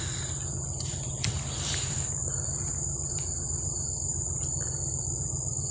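Steady high-pitched drone of insects chirring, with one sharp click about one and a half seconds in.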